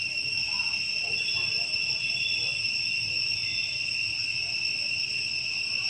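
Insects droning steadily in the surrounding trees: an unbroken high-pitched whine at two pitches.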